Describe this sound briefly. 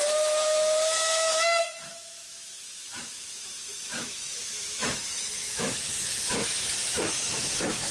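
Beyer Peacock steam tank locomotives starting a double-headed train.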